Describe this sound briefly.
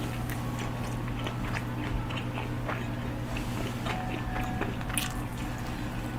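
A person biting into and chewing a Taco Bell Quesalupa, whose cheese-infused shell is doughy and gummy.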